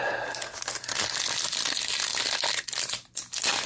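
Foil trading-card pack wrapper crinkling and tearing as it is handled and opened, a continuous crackle with a louder burst near the end.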